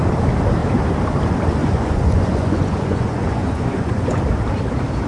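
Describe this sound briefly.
A paintbrush working acrylic paint on a stretched canvas: a faint, steady scratchy rustle of bristles, with many small scattered taps and clicks.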